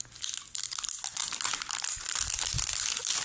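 Clear plastic packaging film crinkling and crackling as hands pull and crumple it: a dense, irregular run of sharp crackles, loudest near the end.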